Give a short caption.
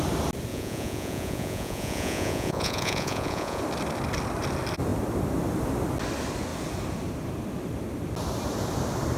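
Ocean surf breaking, a loud steady rush that swells and eases, with wind buffeting the microphone.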